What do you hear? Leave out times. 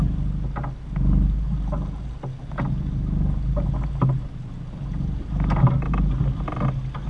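Sounds of a small fishing boat at sea: a steady low hum with water and wind around the hull, and irregular knocks and clicks throughout as a fish is reeled in and landed.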